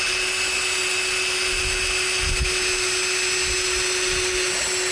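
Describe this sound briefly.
Cordless drill running steadily at full speed, boring a pilot hole through a wooden deck plank with a twist bit.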